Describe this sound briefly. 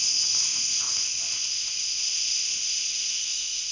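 Cicadas singing: a steady, unbroken high-pitched buzz.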